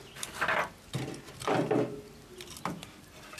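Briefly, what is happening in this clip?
Sticks of firewood being pushed and knocked into the firebox of a metal wood-burning stove with a metal poker.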